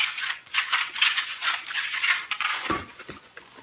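Two inflated latex modeling balloons rubbing and squeaking against each other as they are twisted together by hand, an irregular run of short squeaks and scrapes.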